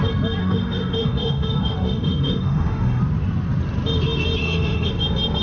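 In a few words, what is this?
vehicle horn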